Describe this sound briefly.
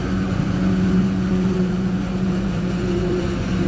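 Claas Jaguar 850 self-propelled forage harvester chopping maize and blowing it into a trailer: its engine and chopping gear run steadily with a constant whine over a low drone, mixed with the Case IH CS 150 tractor's engine pulling the trailer alongside.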